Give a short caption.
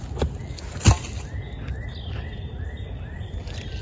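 Rustling in dry bamboo leaf litter.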